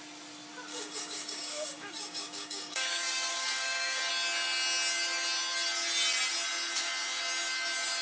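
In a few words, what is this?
woodworking machine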